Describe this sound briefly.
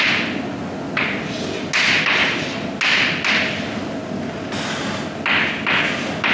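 Chalk tapping and knocking against a blackboard as an equation is written: irregular sharp taps, often several in quick succession, with short pauses between strokes.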